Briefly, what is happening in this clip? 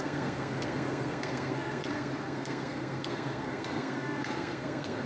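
Steady low machine hum over a noisy background.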